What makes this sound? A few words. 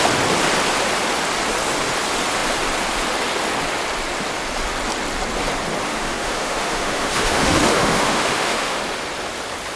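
noise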